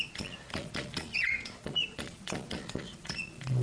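Marker writing on a glass lightboard: quick irregular ticks and scratches of the tip with a few short, high squeaks.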